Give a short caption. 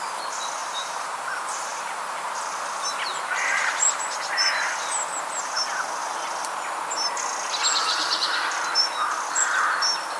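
Crow-family birds cawing in several runs of short, repeated calls, with thin high chirps of small birds over a faint steady rural background hiss.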